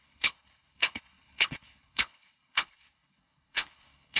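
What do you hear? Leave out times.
A hammer pounding a yard sign's stake into the ground.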